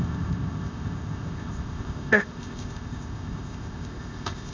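One short, sharp animal squeak a little over two seconds in, over a steady low rumble.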